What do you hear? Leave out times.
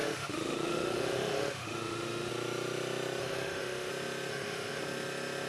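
Kawasaki Ninja 300's parallel-twin engine under way, heard with wind and road noise from a tank-mounted camera.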